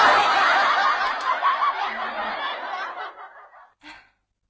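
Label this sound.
laughter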